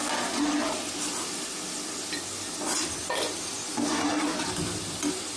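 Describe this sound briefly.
Bitter gourd chips frying in hot oil with a steady sizzle, while a perforated steel skimmer scrapes and knocks against the kadai and a steel bowl as the fried chips are lifted out, giving repeated sharp metal clinks.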